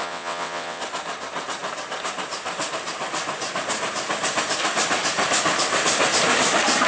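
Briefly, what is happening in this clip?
GWR Manor-class steam locomotive 7800 'Torquay Manor' working a passenger train, its rhythmic exhaust beat growing steadily louder as it approaches.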